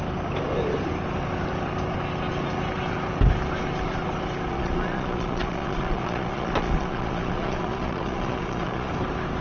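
Steady engine hum with a few faint steady tones, with one loud thump about three and a half seconds in and a couple of small clicks about six and a half seconds in.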